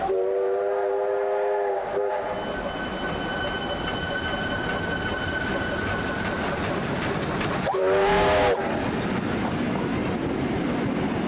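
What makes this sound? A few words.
steam train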